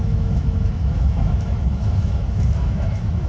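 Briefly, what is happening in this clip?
Regional train running at speed, heard from inside the passenger carriage: a steady low rumble of wheels on the track.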